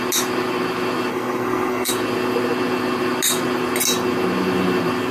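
Four short, sharp clicks over a low steady hum, as coconut cream is drizzled from a small stainless steel pot.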